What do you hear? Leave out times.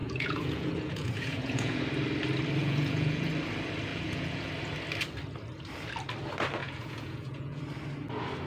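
Water splashing and dripping in a plastic bucket as a wooden stick stirs it and a homemade fishing float is dipped in, with a few light knocks.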